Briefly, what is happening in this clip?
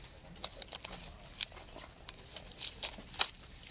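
Handling noise from a shrink-wrapped CD box set turned over in the hands: the plastic wrap crinkles, with scattered sharp clicks and taps of the case.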